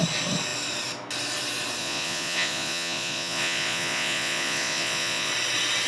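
Steady loud hiss of compressed air and propane blown into a carbon-fibre pulsejet as a propane fireball flares out of it. The engine does not catch and run. The hiss breaks off briefly about half a second in, and a short rising tone is heard near the end.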